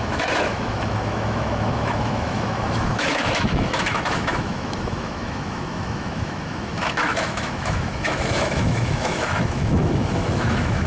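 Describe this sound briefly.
Skateboard wheels rolling on asphalt, with the sharp clacks of the board being popped and landed during tricks, loud.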